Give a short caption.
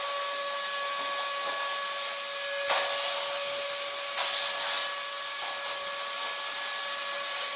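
Vacuum cleaner running steadily, a motor whine with a dense rush of air, with a few brief knocks.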